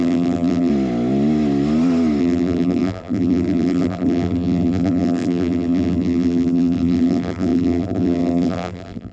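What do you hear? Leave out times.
Beta X Trainer 300 dirt bike's two-stroke engine revving up and down under constant throttle changes.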